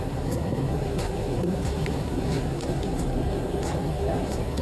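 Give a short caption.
Steady low drone of the boat's engine running at idle, with a few sharp knocks.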